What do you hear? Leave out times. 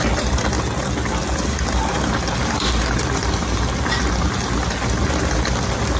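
Thick goat and vegetable stew bubbling at a steady simmer in a pot, with three light clinks of a metal spoon against the pot.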